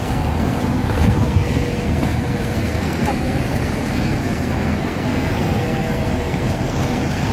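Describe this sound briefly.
Steady outdoor rumble and hiss, with wind buffeting the phone's microphone and a faint steady hum underneath.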